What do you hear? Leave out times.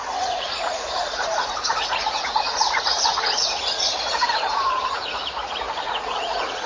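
A chorus of many birds chirping and calling over one another, a dense, continuous mix of short high calls.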